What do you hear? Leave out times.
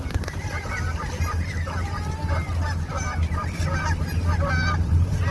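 A flock of Canada geese being fed, giving many short honks and calls one after another.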